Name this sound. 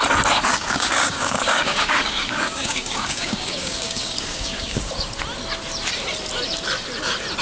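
dog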